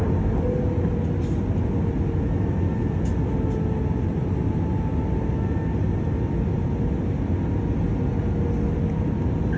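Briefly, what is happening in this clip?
Cabin noise of an Airbus A319-112 in flight with flaps extended: a steady, loud roar of airflow and its CFM56 engines, with an engine hum holding one pitch that drifts up very slightly.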